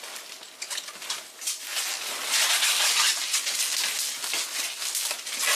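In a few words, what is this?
bubble wrap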